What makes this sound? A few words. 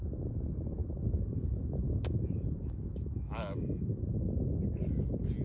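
wind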